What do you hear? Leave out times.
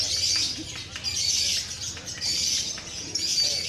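Lovebird chattering.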